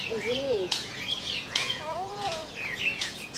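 Small birds chirping and twittering throughout, with a few short, high-pitched calls from a person's voice near the start and again just past halfway.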